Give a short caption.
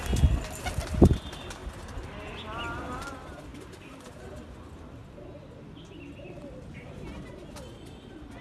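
Domestic pigeons flapping their wings in a wire-mesh loft.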